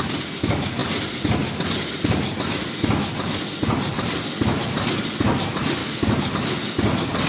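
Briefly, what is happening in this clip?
Pneumatic wire mesh welding machine running.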